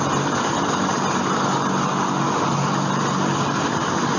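AH-64 Apache attack helicopter in flight: steady rotor and turbine noise with an even low hum that holds level throughout.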